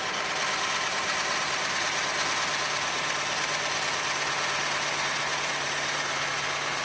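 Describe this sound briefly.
John Deere 4560 tractor's six-cylinder turbo diesel running steadily as the tractor drives slowly across the grass.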